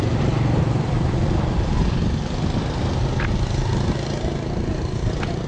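Motorcycle traffic on the road, a steady low engine hum slightly louder in the first second, with two short ticks in the second half.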